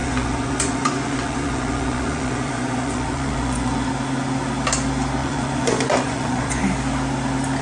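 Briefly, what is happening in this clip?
Steady low hum of a running kitchen appliance or fan.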